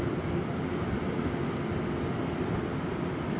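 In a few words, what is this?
impact wrench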